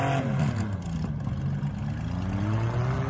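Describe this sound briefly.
Demolition derby minivan engines revving hard.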